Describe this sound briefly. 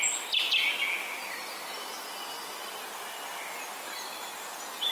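Birds singing against a steady outdoor background hiss.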